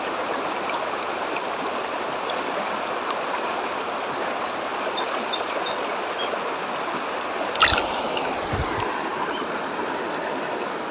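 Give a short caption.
Shallow river running over stones: a faint, steady trickling and gurgling.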